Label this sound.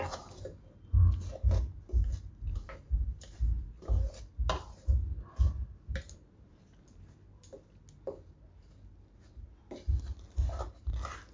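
spatula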